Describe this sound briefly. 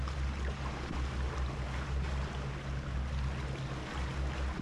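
Shallow sea water lapping and sloshing around a wader, over a steady low rumble.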